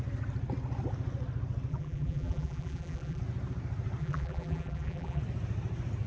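Steady low engine drone with a fast, even throb.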